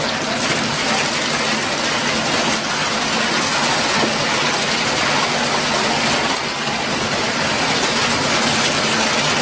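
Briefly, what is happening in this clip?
Steady engine noise of a concrete pump truck running during the pour.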